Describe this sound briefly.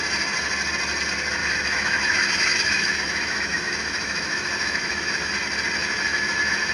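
Recorded diesel locomotive engine sound from a Loksound Select Micro DCC sound decoder, played through the tiny speaker inside an N-scale EMD E8B model.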